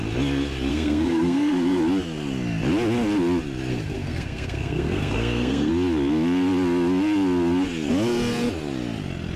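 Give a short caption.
KTM motocross bike's engine, heard up close from the bike, revving up and dropping off over and over as the rider opens and closes the throttle and shifts gears around the track.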